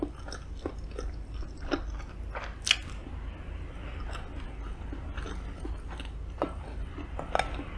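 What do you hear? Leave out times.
Close-up chewing of smoked sausage, rice and pinto beans, with many small sharp mouth and utensil clicks as a wooden spoon and fork scoop against a glass plate.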